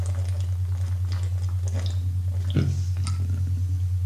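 A person gulping and swallowing a fizzy drink from a glass bottle, faint and wet, with a slightly louder swallow about three seconds in, over a steady low hum.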